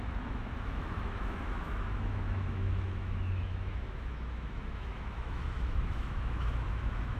small park with playground nearby noisy street, birds vs. cars
the city, the country & me: june 8, 2012